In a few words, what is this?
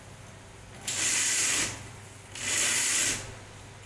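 roman blind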